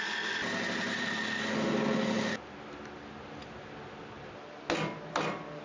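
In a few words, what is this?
tape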